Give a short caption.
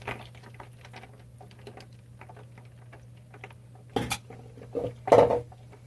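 Ice cubes settling and crackling in the warm water of a nitrous bottle heater's water bath.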